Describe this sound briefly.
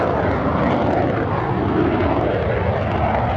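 A Royal Danish Air Force F-16AM Fighting Falcon's single jet engine, loud and continuous through a display manoeuvre. Its tone sweeps and phases as the jet passes.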